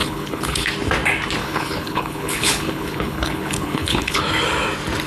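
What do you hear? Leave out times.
People eating rice and fish curry by hand from stainless steel plates: scattered clinks and scrapes of fingers and food on the metal, with biting and chewing. A faint steady hum runs underneath.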